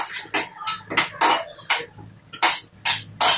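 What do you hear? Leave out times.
Spatula scraping and clinking against a metal kadai as cooked curry is scraped out into a steel bowl.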